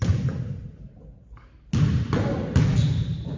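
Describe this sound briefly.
Basketball bouncing on a hardwood gym floor: a few separate thuds.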